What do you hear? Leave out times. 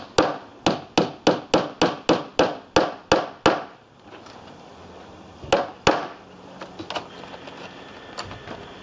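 Hammer nailing into a timber cabinet frame.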